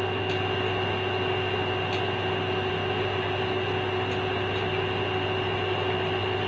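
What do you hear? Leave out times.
Electric fan running, a steady hum with a faint high whine.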